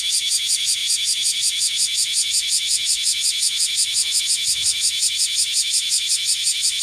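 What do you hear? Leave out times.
Black cicada (kumazemi, Cryptotympana facialis) singing loudly: a harsh, rapidly pulsing high buzz.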